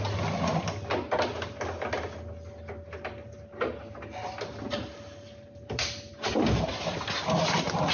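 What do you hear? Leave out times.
Hand work inside a steel ute tailgate: scattered small metallic clicks and knocks of tools and parts as the latch brackets are worked on, over a steady faint hum.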